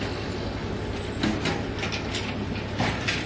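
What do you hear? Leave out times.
A fishing boat's engine running with a steady low hum, with scattered knocks and clatter of net gear and floats being handled on deck.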